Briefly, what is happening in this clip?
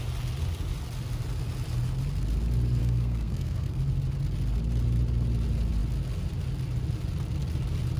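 Inside a car driving through a heavy rain and hail storm: a steady low rumble of the engine and tyres on the wet road, with rain and hail pelting the roof and windshield.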